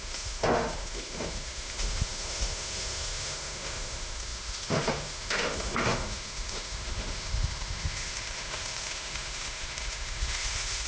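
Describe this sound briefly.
Shashlik skewers sizzling on the grill: a steady hiss with scattered sharp clicks and knocks.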